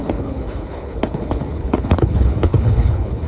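Aerial fireworks shells bursting in quick succession: about ten sharp bangs, irregularly spaced, over a low rumble.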